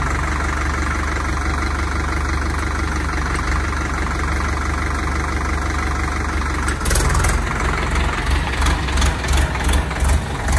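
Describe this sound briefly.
Indo Farm 3065 DI tractor's diesel engine running steadily as the tractor crawls along in a very slow low gear.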